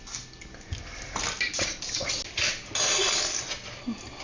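A metal spoon clicking and scraping as it cuts soft butter on its paper wrapper and knocks pieces into a plastic bowl, then about three seconds in a longer scraping rustle as the spoon works through dry biscuit crumbs.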